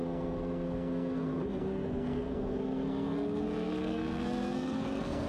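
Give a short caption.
Sport motorcycle engine running at speed on the highway.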